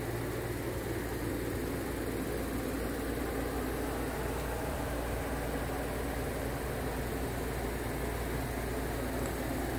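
Ventilation fans running with a steady low drone and a constant hum.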